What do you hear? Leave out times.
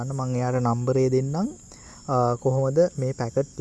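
A voice narrating in Sinhala, with brief pauses, over a steady faint high-pitched whine.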